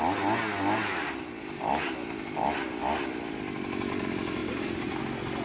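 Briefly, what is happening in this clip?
Handheld engine-powered earth auger drilling into soil.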